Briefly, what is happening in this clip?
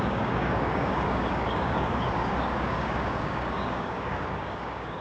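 Distant jet engine noise from an Airbus A320-214's CFM56 engines as it rolls out on the runway after landing, a steady rushing sound.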